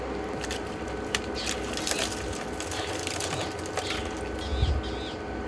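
A leopard feeding on a duiker carcass: soft, scattered crunching and clicking over a steady low hum, with a few faint bird chirps about four and a half seconds in.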